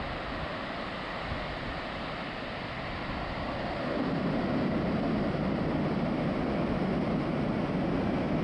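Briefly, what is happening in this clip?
Pacific Ocean surf washing in on a broad sandy beach, a steady wash of noise with wind buffeting the microphone.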